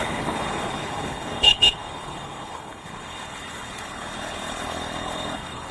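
KTM Duke 200 motorcycle coasting with the throttle closed, its single-cylinder engine dropping to a low, quieter run as the bike slows. Two short horn toots sound close together about one and a half seconds in.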